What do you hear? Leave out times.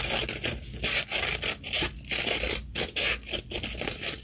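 Scissors cutting through folded construction paper along a curve: a long run of irregular snips with the paper rustling in the hand.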